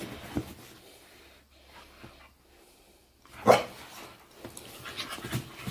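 A Staffordshire bull terrier gives one short, loud bark in play a little past halfway, amid quieter rustling and scuffling on the sofa.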